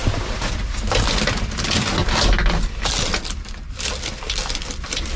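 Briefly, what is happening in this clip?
Clear plastic bag handled in the hand, crinkling in irregular bursts.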